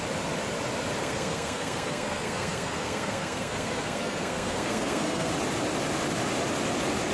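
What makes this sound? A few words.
river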